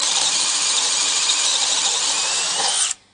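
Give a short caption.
Handheld power drill with a step bit cutting through the steel frame of a Jeep Wrangler, running steadily with a high squeal from the bit in the metal.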